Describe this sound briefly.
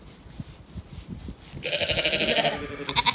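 Zwartbles sheep bleating.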